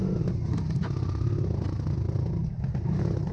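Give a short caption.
Trail motorcycle engine running steadily at low revs over rough ground, with a few sharp knocks and clatter scattered through.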